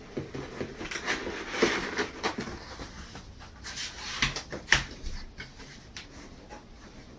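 Cardboard box being opened by hand: the lid and flaps scrape and rustle as they slide, with scattered sharp clicks and knocks, the loudest about four and a half seconds in.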